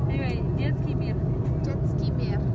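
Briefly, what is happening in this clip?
Airliner cabin noise: a steady low drone throughout, with voices heard in short snatches over it.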